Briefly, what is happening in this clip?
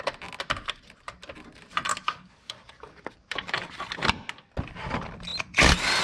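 Hand-tool work on the shift cables and cable bracket at a car's transmission: scattered metal clicks and knocks as the cable ends are pried off and parts handled.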